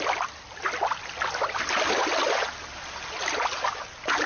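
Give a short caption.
Water sounds: a quieter stretch of faint, irregular splashing from an orca in a show pool.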